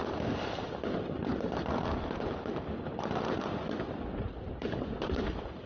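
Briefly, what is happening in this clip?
Fireworks going off without a break: a dense run of overlapping bangs and crackles, with aerial shells bursting in the sky.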